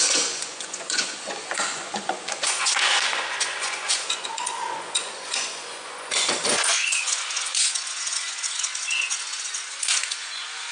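Irregular metallic clicks and clanks of hand work on a steel angle grinder attachment: a spanner on the nut that holds the chisel bit, and metal parts being handled and fitted. The loudest knocks come just after the start and about two and a half seconds in.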